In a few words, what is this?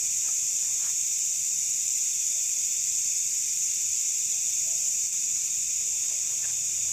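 insects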